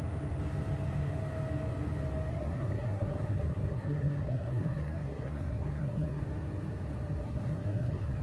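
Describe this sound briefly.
Berlin S-Bahn class 485 electric train running with a steady low rumble and a motor whine that slides slowly and evenly down in pitch as the train gradually loses speed.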